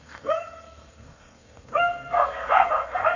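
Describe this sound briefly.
Corgi barking.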